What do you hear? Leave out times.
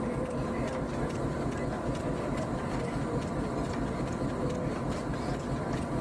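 A 100-plus-year-old cotton gin running empty, its belts, pulleys and shafts spinning with a steady rapid clatter over a constant hum.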